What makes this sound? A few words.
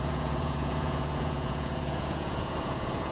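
tractor engine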